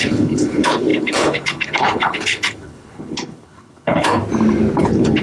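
Scattered clicks and rustles of handling in a small elevator car, cutting out briefly about two-thirds of the way through; near the end the elevator chime rings a single clear tone.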